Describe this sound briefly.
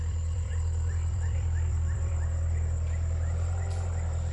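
Caterpillar 305.5E2 mini excavator's diesel engine running steadily, a deep even hum.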